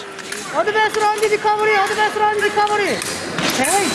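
A person's long yell, held on one steady note for about two seconds, starting about a second in and falling away near three seconds.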